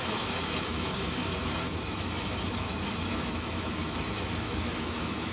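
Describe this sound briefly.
Glass-jar countertop blender running at speed, puréeing chunks of tomato and red bell pepper with water.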